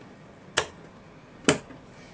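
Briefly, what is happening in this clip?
Sharp plastic clicks, about seven scattered single ones, as a DDR server memory module is pressed into a motherboard DIMM slot and the slot's retention clips snap shut.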